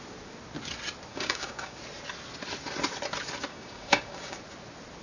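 Hands moving yarn skeins and paper cards on a tabletop: faint, scattered rustling and small clicks, with one sharp click about four seconds in as the loudest sound.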